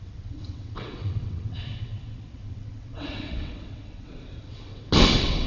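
Loaded barbell with bumper plates dropped from overhead onto a rubber gym floor, landing with a loud thud and hitting again about a second later. Before it, the lifter's sharp, forceful breaths during the snatch.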